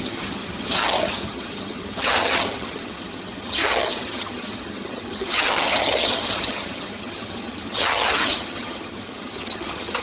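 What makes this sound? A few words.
waves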